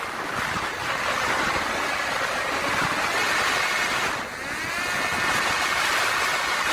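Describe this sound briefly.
In-flight sound aboard a Parrot Disco fixed-wing drone: air rushing over the microphone, with the whine of the electric pusher propeller motor coming and going in stretches and bending up and down in pitch as the throttle changes.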